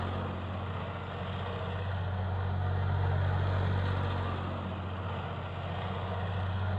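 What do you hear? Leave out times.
HMT tractor's diesel engine running steadily as it drives in circles over spread rice straw to thresh it.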